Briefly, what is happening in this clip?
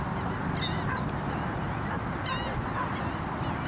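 A radio-control model airplane's engine drones faintly overhead.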